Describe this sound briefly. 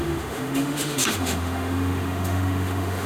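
Small knife slicing a potato into chips on a plastic cutting board: a handful of sharp taps as the blade meets the board.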